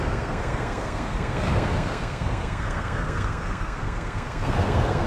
Platanias, Crete, sea at the marina
mics pointing to the sea
Platanias, Greece, 26 April 2019